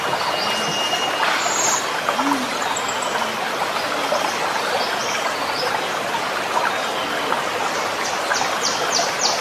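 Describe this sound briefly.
Young cucak rante songbird chirping and trilling in its cage.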